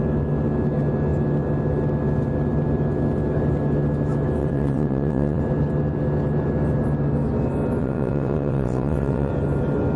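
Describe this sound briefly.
Cabin noise of an easyJet Airbus A320-family airliner in cruise, heard over the wing: a steady rush of turbofan engines and airflow with a constant low hum and a few higher steady tones.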